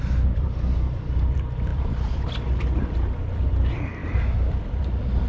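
Wind buffeting the microphone on an open boat at sea, an uneven low rumble over the wash of the sea, with a few faint clicks.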